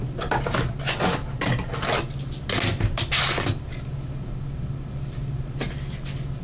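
Trading cards being handled at a table: a run of light rustles and clicks for about four seconds, with one sharper click about two and a half seconds in, then only a low steady hum.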